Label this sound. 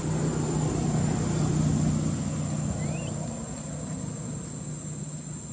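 insects and vehicle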